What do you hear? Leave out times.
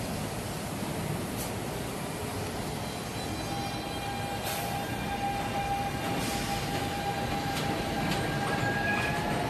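New York City subway train on an elevated track running with a steady rumble and hum.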